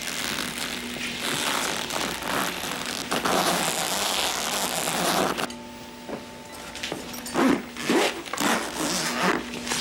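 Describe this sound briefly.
The long zipper of a plastic body bag being drawn open.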